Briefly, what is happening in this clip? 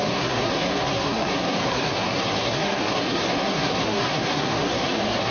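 Helicopter in steady flight, heard from inside the cabin: loud, unchanging engine and rotor noise with a steady whine over it.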